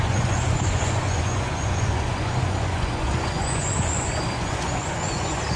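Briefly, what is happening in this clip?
Birds calling by a river, short high chirps scattered throughout.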